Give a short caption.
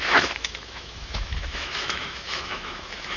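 Footsteps of a person walking on a grassy dirt path, soft irregular steps over a faint low rumble.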